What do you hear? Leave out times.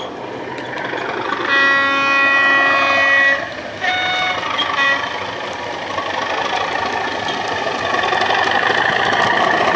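Model Class 37 diesel locomotive's DCC sound, an English Electric engine recording played through a small EM1 speaker in the fuel tanks.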